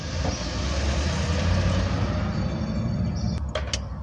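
A motor vehicle's engine passing close by, a low rumble that swells and then fades over about three seconds, with two sharp clicks near the end.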